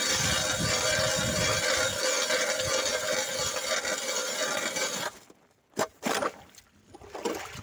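Ice auger boring through pond ice: a steady grinding scrape of the cutting blades in the ice, which cuts off abruptly a little after four and a half seconds in, once the hole is through. Two sharp knocks follow about a second later.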